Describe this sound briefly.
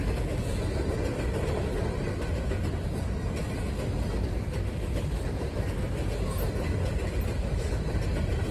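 Empty coal hopper cars of a freight train rolling past close by.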